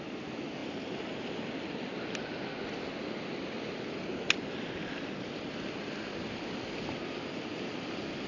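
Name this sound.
spillway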